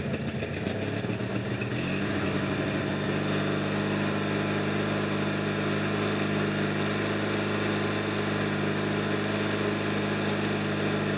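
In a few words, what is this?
riding mower engine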